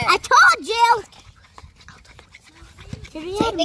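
A child's high voice making wordless sounds that slide up and down in pitch, in two short stretches with a quieter gap between.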